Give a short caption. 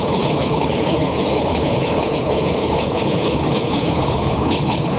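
The 02197 Coimbatore–Jabalpur special's passenger coaches rolling past over a steel girder bridge, wheels clattering in a steady clickety-clack over the rail joints.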